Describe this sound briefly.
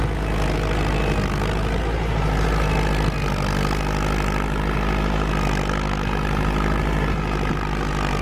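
Farm tractor engine running steadily under load while pulling a moldboard plow through sod.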